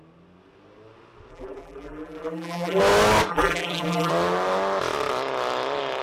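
VW Scirocco 1.4 TSI turbocharged four-cylinder with a Varex valved aftermarket exhaust accelerating hard past. The exhaust note rises and is loudest as the car goes by, breaks briefly like a gear change just before three and a half seconds in, then carries on. Near the end it cuts off with a sharp crack as the car pulls away.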